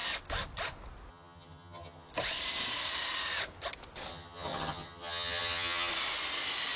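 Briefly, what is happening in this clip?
Cordless drill in about six short runs, pre-drilling and driving screws into pressure-treated pine framing.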